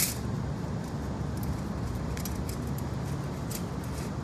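Chain-link fence wire clinking and scraping as its links are twisted by hand. The loudest scrape comes right at the start, followed by a few faint, scattered clicks.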